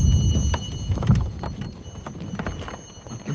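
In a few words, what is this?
horse hooves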